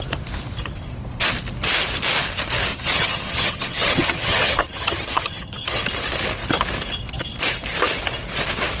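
Crinkling and scratching as cats paw at a feather wand toy inside a cardboard box and against a plastic bag, irregular throughout, with a few sharp light clicks about halfway.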